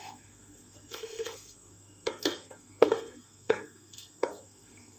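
A series of light knocks and clinks, about eight spread irregularly, from kitchen utensils and containers being handled.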